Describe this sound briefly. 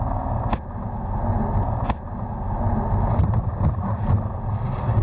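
SK Modified race car engines heard loud and close from an in-car camera mic.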